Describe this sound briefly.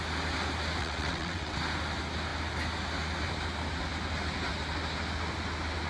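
Steady, even rush of falling water from Kegon Falls, a tall waterfall, with a constant low rumble underneath.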